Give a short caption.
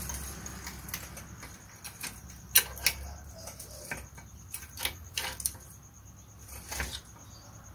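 Scattered light metallic clicks and knocks from a trolley jack being worked under a car's rear lower suspension arm to compress a new coil spring.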